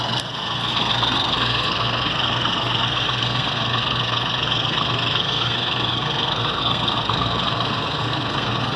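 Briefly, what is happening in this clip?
Model train running on layout track: a steady rolling clatter of small wheels over rail joints, with a motor whine that rises and falls as the train passes.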